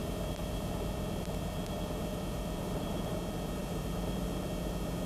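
Cabri G2 helicopter's piston engine and rotor running steadily at flight RPM, heard from inside the cockpit as an even hum and whir. A few faint clicks sound about half a second and about two seconds in.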